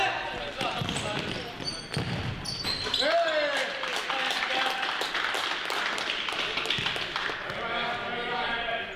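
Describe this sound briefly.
Indoor futsal game echoing in a sports hall: players and spectators shouting, with ball kicks, thuds and shoe squeaks on the court floor.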